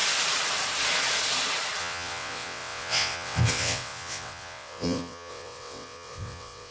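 Dosa batter sizzling on a hot cast-iron tawa, loud as it is spread and dying down over a few seconds. Then come a few sharp metal knocks and clinks, about two and a half to four and a half seconds in, as a steel lid is set over the pan.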